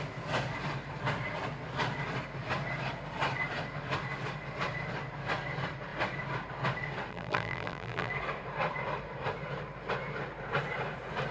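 Steam locomotive working steadily, its exhaust chuffing in an even rhythm of about three beats a second over a low steady rumble.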